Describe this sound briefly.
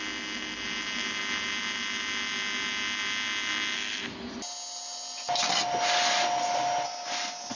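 AC TIG welding arc buzzing steadily as aluminium tabs are welded onto an aluminium radiator. The arc runs in a few stretches with short breaks between them.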